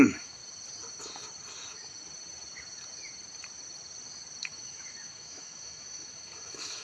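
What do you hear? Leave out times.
Insects chirring steadily, a constant high-pitched drone.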